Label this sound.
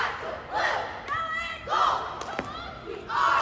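cheer squad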